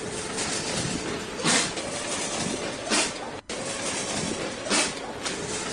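A grocery-store field recording of hazy store ambience, played back through a software sampler and retriggered from the keyboard at different pitches. A brief louder swish comes every second or so, and the sound cuts off sharply once, about two-thirds of the way in.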